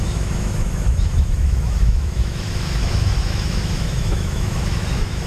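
Wind buffeting the microphone: a loud, unsteady low rumble over a steady hiss.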